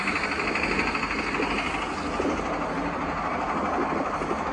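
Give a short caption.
A small boat's engine running steadily as the boat moves across the water, a constant low drone under the noise of the moving water.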